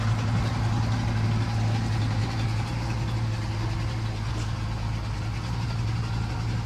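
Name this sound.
outboard motor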